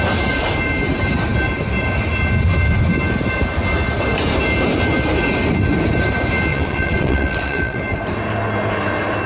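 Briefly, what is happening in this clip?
BNSF freight train headed by GP60 diesel locomotives passing.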